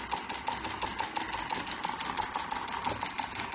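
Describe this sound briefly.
Rapid, even chugging like a small single-cylinder diesel idling, from the miniature PVC Kubota diesel engine model.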